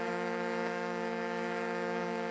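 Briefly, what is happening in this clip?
Foghorn blowing one long, unbroken low blast, its pitch and loudness held steady throughout.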